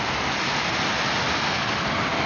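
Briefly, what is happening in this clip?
Steady traffic noise from a busy city street: an even wash of engine and tyre noise from many passing vehicles, with no single vehicle standing out. It is loud enough that the speaker says he can hardly hear himself.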